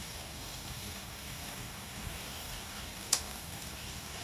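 N scale model passenger train rolling along its track, a faint steady crackling hiss of small wheels on rails, with one sharp click a little over three seconds in.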